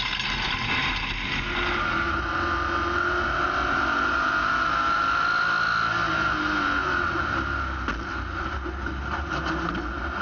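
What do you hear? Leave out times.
SK Modified race car's V8 engine heard through an in-car camera, its pitch rising and falling as the car accelerates down the straights and lifts for the corners, with wind and other cars around it.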